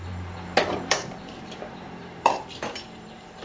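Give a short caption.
Steel spoon clinking against a stainless steel pot as the pot is moved and set down on a gas stove, with a few sharp clicks of a hand-held spark lighter lighting the burner.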